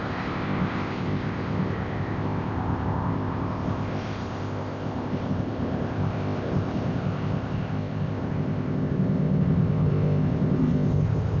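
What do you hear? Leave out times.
Steady city road traffic.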